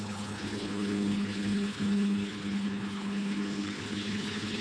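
Krone BiG M 420 self-propelled mower's diesel engine running steadily under load while mowing, a constant low drone.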